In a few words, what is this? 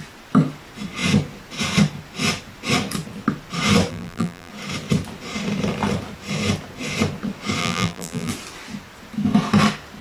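carving chisel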